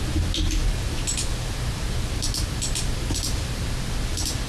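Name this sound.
computer mouse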